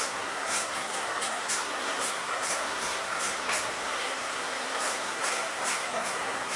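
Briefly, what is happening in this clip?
Kitchen scissors snipping off the fins of a sole.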